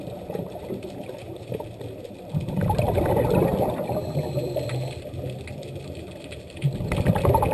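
Scuba regulator exhalation bubbling, heard through an underwater camera housing: two long exhaled breaths, one about two seconds in and another near the end.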